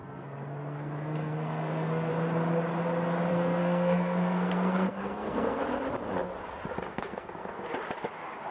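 A BMW car's engine accelerating, heard from inside the cabin. It grows louder and rises steadily in pitch for about five seconds, drops with an upshift about five seconds in, then rises again briefly.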